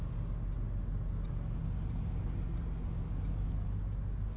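Diesel engine of a truck-mounted crane running steadily at low revs as the heavy truck reverses slowly.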